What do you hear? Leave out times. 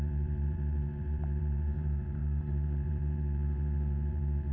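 Steady hum from the motor of a HobbyKing radio-controlled model boat, holding one speed with many fixed tones, heard through a camera running underwater.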